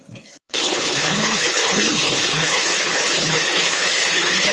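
Countertop blender switching on abruptly about half a second in and running at full speed, liquefying alfalfa and fruit in cold water. The motor's pitch dips and recovers a few times as it churns the load, then holds steady.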